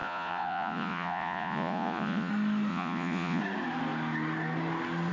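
Car drifting: tyres squealing and skidding over a loud, revving engine whose pitch holds high and steps up a couple of times.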